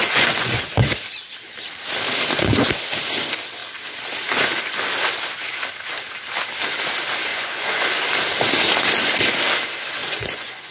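Leaves and branches of a leafy shrub rustling as a hand pushes through the foliage, with a few sharp clicks. The loudest clicks come about two and a half seconds in and again around nine seconds in.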